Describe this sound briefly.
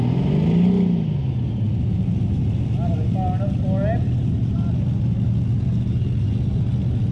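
Prostock pulling tractor's diesel engine under full load on the sled. The engine speed climbs, holds.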